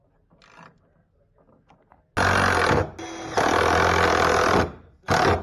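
A handheld power tool run in three loud bursts: a short one, then a longer one of over a second, then a brief final one, with a faint knock before them.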